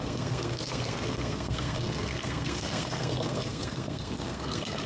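Water being poured into a wok of simmering chicken and colocasia-leaf curry, a steady pour over the bubbling liquid, with a light knock about one and a half seconds in.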